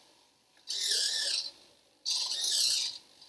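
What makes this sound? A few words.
servo motor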